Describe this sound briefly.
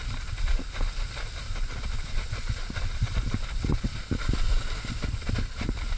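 Water skis towed by a ski-park cable.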